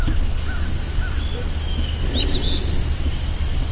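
Outdoor ambience with a bird calling: a few faint short calls, then a louder chirp that rises and falls about halfway through, over a steady low background rumble.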